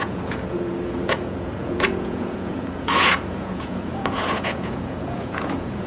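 Metal offset spatula scraping and spreading frosting on the sides of a cake: a few short scrapes, then a longer, louder scrape about two and a half seconds in and another a second or so later.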